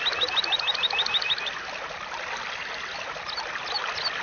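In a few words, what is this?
bird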